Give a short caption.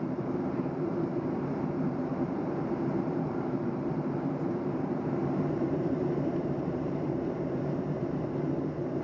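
Steady roar of engines and airflow heard inside the cabin of a Boeing 757 airliner in flight.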